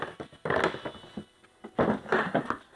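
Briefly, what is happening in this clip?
Handling and adjusting a chainsaw: scraping and clatter of plastic and metal parts.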